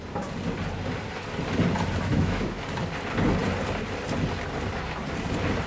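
Sun-dried grapes tipped out and falling in a shower onto the concrete floor of a grape-treading pit, a steady rushing patter of many small pieces landing: the grapes are being loaded for treading in traditional winemaking.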